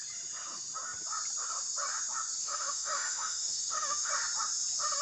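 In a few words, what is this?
insect chorus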